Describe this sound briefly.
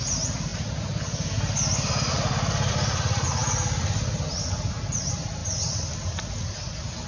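Outdoor ambience.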